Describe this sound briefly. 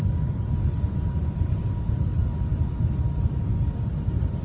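Steady low rumble and rush of the Shanghai Transrapid maglev train in motion, heard inside the passenger cabin.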